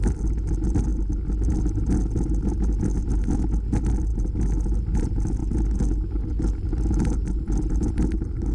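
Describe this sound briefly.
Bicycle tyres rolling over a gravel trail: a steady low rumble with a constant patter of small crackles and rattles.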